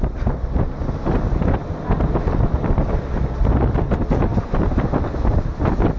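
Wind buffeting the microphone in loud, uneven gusts aboard a moving outrigger boat, over the rush and splash of spray thrown up along the hull and outrigger.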